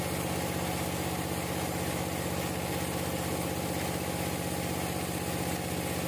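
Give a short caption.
Band sawmill running steadily, its blade cutting lengthwise through a large hardwood beam, giving an even machine drone with several steady tones.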